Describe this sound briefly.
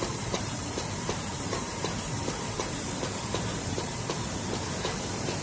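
Automatic inductor testing and packaging machine running: a steady hiss and rattle with many small clicks from its vibratory bowl feeder and pneumatic handling parts.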